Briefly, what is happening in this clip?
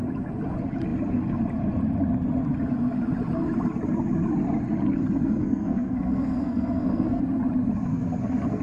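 Steady, muffled underwater rumble of bathwater around a submerged ear, with a finger rubbing and pressing at the ear in the water.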